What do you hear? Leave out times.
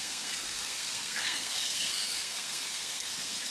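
Steady background hiss with a few faint ticks.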